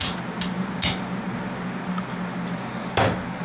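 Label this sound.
casino chips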